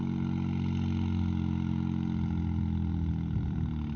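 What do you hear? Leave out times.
New Holland 3600-2 tractor's diesel engine running steadily under load, pulling a seven-tine cultivator.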